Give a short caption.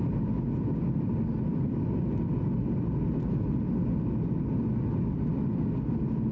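Steady in-flight cabin noise of a Boeing 737-900ER: the deep, even rush of its CFM56-7B turbofans and airflow, with a steady whine riding above it.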